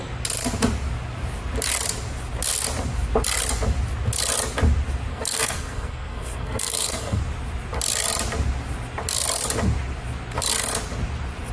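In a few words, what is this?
ratchet wrench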